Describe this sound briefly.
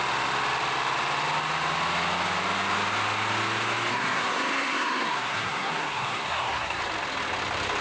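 Mercedes M180 2.2-litre single-overhead-cam inline-six, freshly balanced and fitted with new crankshaft bearings, revved by hand at the throttle linkage.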